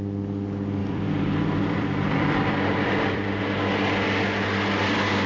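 A car engine running with a steady drone. It grows louder around the middle, then eases off: the sound of a rally car driving on a special stage.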